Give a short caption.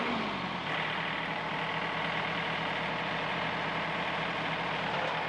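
Compact tractor's diesel engine running steadily, with a few sharp knocks and clanks along the way.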